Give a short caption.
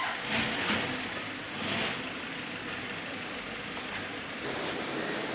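Street traffic.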